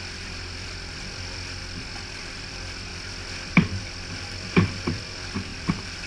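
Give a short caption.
Outboard motor running with a steady low hum, broken by sharp short knocks.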